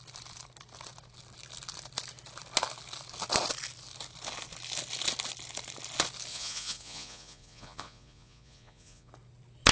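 Plastic shrink-wrap being peeled and torn off a Blu-ray case, crinkling with many small crackles, then quieter. Near the end comes a single sharp snap as the plastic case is pulled open.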